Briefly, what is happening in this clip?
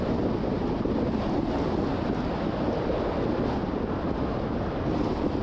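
Steady road and wind noise of a car driving along.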